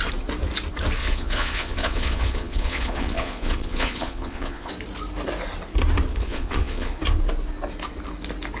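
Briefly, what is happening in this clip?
Wet squelching and crackling of a bare hand mixing rice with curry gravy on a metal tray.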